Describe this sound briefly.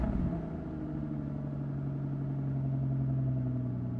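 Aston Martin DB9's V12 engine being started.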